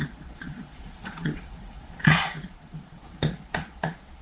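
The metal wire clamp and lid of a glass storage jar clicking and clinking as fingers work it, in about eight scattered clicks, the loudest a little over two seconds in.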